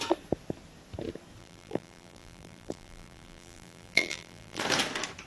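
Maida flour being tipped into a stainless steel bowl: a few light taps and clinks on the steel, then two bursts of rustling about four and five seconds in.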